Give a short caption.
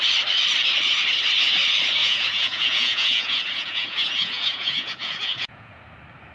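A large flock of black-headed gulls calling over water: a dense, continuous din of many harsh, overlapping calls.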